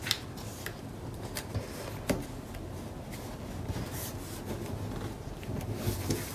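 Fingers pressing and rubbing a narrow strip of patterned paper into place on a cardstock page: soft paper rustling with a few sharp little taps, being repositioned because it sat a little low.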